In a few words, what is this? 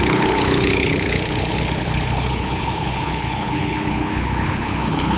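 go-kart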